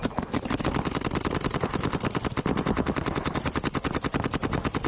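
Paintball marker firing rapid streams of shots, more than ten sharp pops a second without a break.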